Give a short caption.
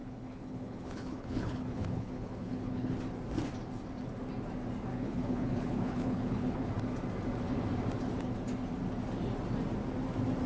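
Interior sound of an Alexander Dennis Enviro200 MMC single-deck bus under way.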